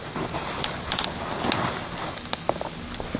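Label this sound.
sugar pouring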